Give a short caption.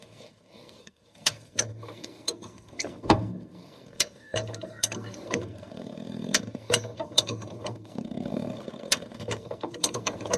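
High-lift jack being pumped.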